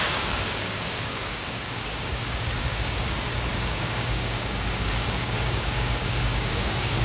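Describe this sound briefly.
Heavy rain falling on a wet road, a steady hiss.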